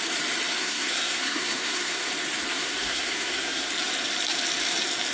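Onions, peppers and tomatoes sizzling and simmering in a cast iron skillet on a camp stove: a steady, even hiss.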